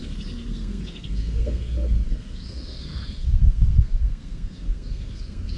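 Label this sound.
bird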